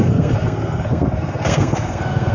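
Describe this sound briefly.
Motorcycle engine running steadily while riding a rough dirt track.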